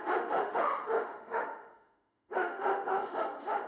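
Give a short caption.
A dog barking in quick runs of several barks, about six runs with short gaps, each run trailing off.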